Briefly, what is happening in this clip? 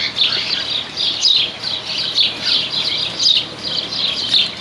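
Busy chirping from a flock of house sparrows: many short, quick chirps overlapping almost without a break, some sliding down in pitch.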